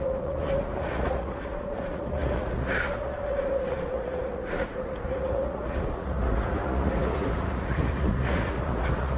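Onewheel's electric hub motor whining at a steady pitch that wavers slightly with speed, over a heavy rumble from the tyre on rough dirt. Several short knocks come from bumps along the way.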